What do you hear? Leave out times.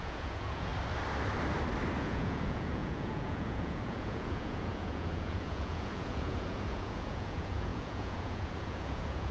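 Surf breaking and washing up a sandy beach, a steady rush of waves.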